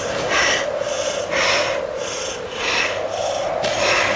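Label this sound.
breathing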